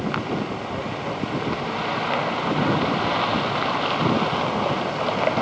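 Wind buffeting a camcorder's microphone outdoors: an uneven, gusty rushing noise.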